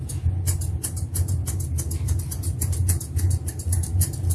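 Thinning shears snipping through a Pomeranian puppy's fluffy coat: a quick, even run of crisp snips, several a second. A low steady hum runs underneath.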